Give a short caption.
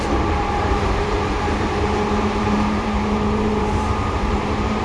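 Seibu 2000-series electric train running, heard from inside the car: a steady low rumble of wheels on rails, with several whining tones from the motors and gears that slowly rise in pitch as the train picks up speed, growing slightly louder.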